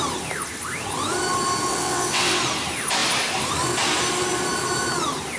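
A double-spindle 1325 CNC router's axis drive motors whine as the gantry makes rapid moves. With each of about three moves the pitch rises as it speeds up, holds steady, then falls as it slows. A hiss joins in the middle for about a second and a half.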